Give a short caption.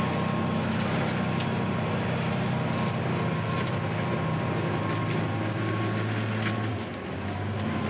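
Volvo Penta D6 380 straight-six diesel sterndrive running at cruising speed, heard on board. The drone is steady.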